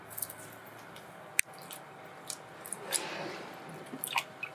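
A few light clicks and one sharp tap, then water sloshing as a hand moves about in a pot of water, followed by several quick drips near the end.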